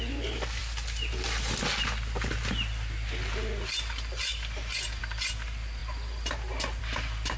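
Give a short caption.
Machete blade chopping at a fresh cassava root on a wooden block.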